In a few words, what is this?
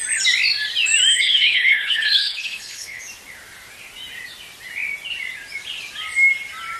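bird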